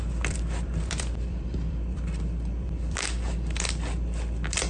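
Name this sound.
slime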